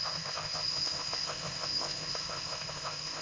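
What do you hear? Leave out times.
Quadcopter's electric motors and propellers running steadily in flight, heard from the camera mounted on the drone itself.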